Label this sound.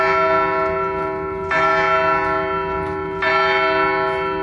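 church bell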